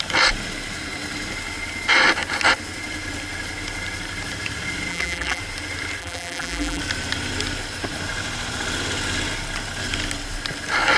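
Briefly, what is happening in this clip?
Quad bike (ATV) heard faintly and steadily, with a few short, loud scraping noises.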